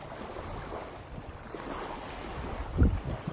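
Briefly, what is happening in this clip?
Small Lake Michigan waves lapping on a sandy beach, with wind buffeting the microphone in gusts.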